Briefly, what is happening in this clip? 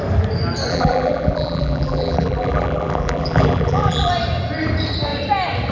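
Live high-school basketball game in a gymnasium: a basketball dribbled on the hardwood floor, with players' and spectators' voices calling out throughout, echoing in the hall.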